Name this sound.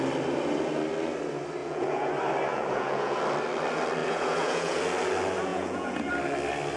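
motorcycle engine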